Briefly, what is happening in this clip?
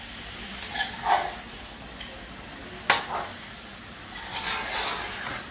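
Spoon stirring and scraping fish curry in a large metal pan.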